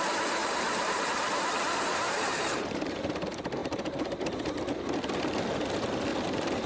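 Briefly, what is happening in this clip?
Electric motors and gearing of a LEGO Technic RC tracked amphibious vehicle, heard from a camera mounted on it, running with a steady wavering whine.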